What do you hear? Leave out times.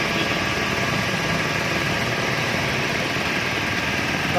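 Belt-driven Toshiba (Toscon) air compressor running steadily, its electric motor and pump giving a continuous even hum with faint steady tones.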